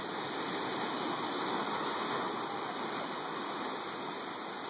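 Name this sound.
ocean waves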